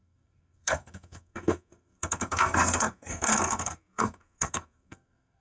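A rapid run of clattering clicks and rustles, starting about a second in, densest in the middle and stopping short of the end.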